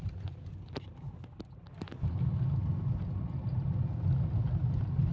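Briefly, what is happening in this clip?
Car engine and road noise heard from inside the cabin while driving on a wet road.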